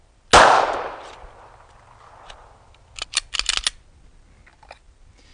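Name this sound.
pistol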